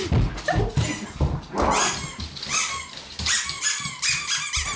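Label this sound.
squeaky toy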